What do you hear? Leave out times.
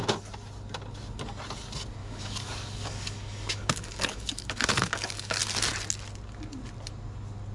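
Plastic sports-drink bottles being handled and set onto metal store shelving: irregular clicks, knocks and scrapes as they are slid and lined up, over a steady low hum.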